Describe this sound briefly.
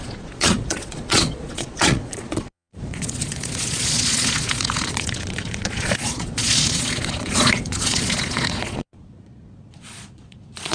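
Hands pressing and squishing slime: a run of sticky clicks and pops.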